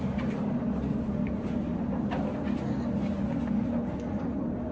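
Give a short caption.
Hotel delivery robot driving along a corridor: a steady low hum from its drive motors and wheels, with faint light clicks.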